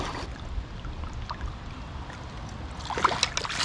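A hooked common carp splashing at the surface beside a landing net. Near the end, water splashes and drips as the net is lifted out with the fish in it.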